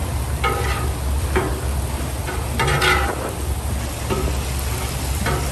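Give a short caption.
Sliced steak and diced onions sizzling on a flat-top griddle.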